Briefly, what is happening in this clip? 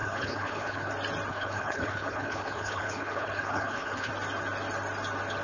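Aquarium air-driven sponge filters and an air line bubbling steadily: streams of air bubbles rising and breaking at the water surface, with many small pops and drips over a steady low hum.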